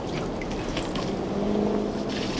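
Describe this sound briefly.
Liquid pouring from a plastic watering can onto a straw-covered compost bed.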